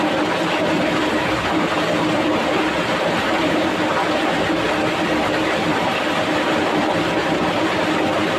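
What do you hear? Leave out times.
Fast, muddy stream rushing over rocks in whitewater rapids, a steady, unbroken rush of water.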